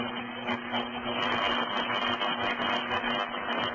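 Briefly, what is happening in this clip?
Static and hiss on an air traffic control VHF radio frequency, with a steady low hum and a few clicks, a transmission open with no words spoken.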